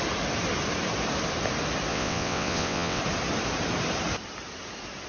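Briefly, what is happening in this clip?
Rushing water from a small waterfall and stream tumbling over boulders, a steady rush.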